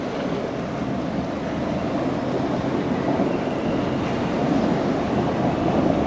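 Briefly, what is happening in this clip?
Outboard-powered boats running through a choppy inlet: steady engine drone under the rush of breaking waves and spray, with wind buffeting the microphone.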